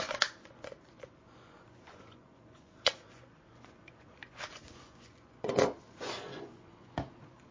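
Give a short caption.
Clicks and knocks of a Glock 17 in a CAA Roni carbine kit being handled through a magazine change.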